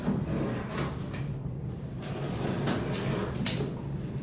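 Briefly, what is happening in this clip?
Box cutter slicing the packing tape along the top of a cardboard box, with cardboard scraping and rustling and a few light knocks.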